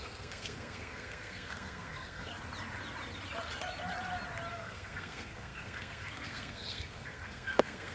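Hens clucking in the background over faint outdoor ambience, with one sharp click about seven seconds in.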